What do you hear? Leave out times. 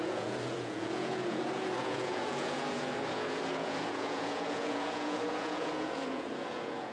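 Several dirt-track stock cars racing in a pack, engines at high revs, their pitch rising and falling as they work through the turn.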